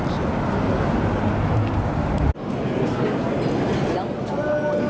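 Busy street noise of road traffic passing, with people talking in the crowd around. About halfway there is an abrupt cut to a quieter scene of crowd chatter.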